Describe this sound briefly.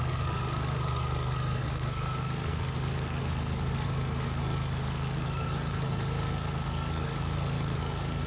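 Gas-engined stand-on leaf blower running at full throttle, its engine drone steady under a fan whine that climbs in pitch in steps as it moves along blowing leaves.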